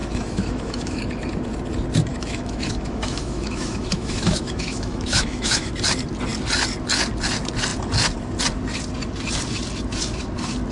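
Stiff-bristle hand brush scrubbing over fresh mortar joints between river-rock stone veneer: a quick series of brushing strokes, about two to three a second, as the excess mortar is brushed off to finish the joints. A steady low hum runs underneath.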